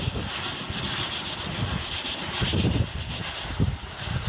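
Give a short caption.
Mount Washington Cog Railway steam locomotive hissing steadily as it creeps past, the hiss fading as it moves off. Gusty wind buffets the microphone throughout.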